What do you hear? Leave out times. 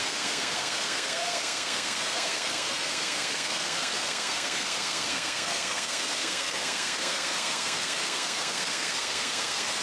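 Waterfall: a steady, loud rush of falling water.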